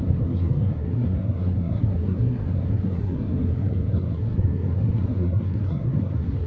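Steady low rumble of a car driving on the road, engine and tyre noise holding an even level.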